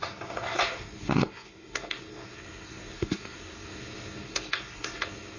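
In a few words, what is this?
clicks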